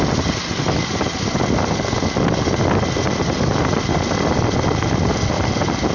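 Steady wind buffeting the microphone over the rumble of a moving vehicle's engine and road noise.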